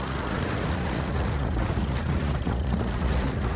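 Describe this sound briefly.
Go-kart engine running hard at racing speed, heard close up from on board the kart, with wind rushing over the microphone.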